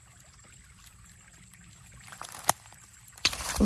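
A tall grass stalk being yanked out of the ground: a sharp snap about two-thirds in as it breaks free, then a burst of rustling leaves and a short grunt falling in pitch near the end.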